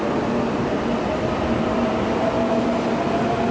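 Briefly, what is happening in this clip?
Shinkansen bullet train pulling out along the platform.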